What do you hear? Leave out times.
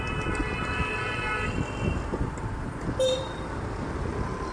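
Street traffic heard from a moving vehicle, with low wind rumble on the microphone.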